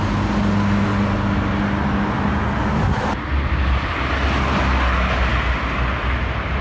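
Street traffic: a steady wash of road noise with a low engine hum. About four seconds in, a car passing close swells and then fades.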